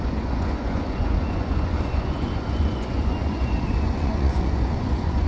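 Steady low outdoor rumble with no distinct events, as at a quiet level crossing while the barriers stay down.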